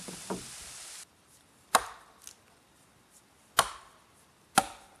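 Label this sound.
hatchet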